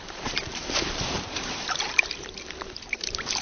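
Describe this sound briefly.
Water splashing and trickling as hands work a caught fish into a mesh keepnet in the shallows, with dry reed stems rustling and crackling.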